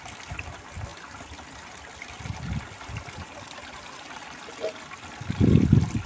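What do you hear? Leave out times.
A stream of water pouring from a pipe and splashing into a plastic tub. Irregular low rumbles come and go over it.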